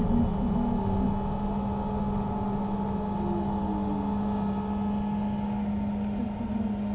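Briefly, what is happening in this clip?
Cabin sound of a BKM 321 trolleybus on the move: a steady electric hum over road rumble.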